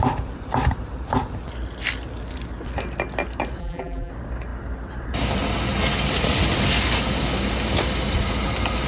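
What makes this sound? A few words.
knife chopping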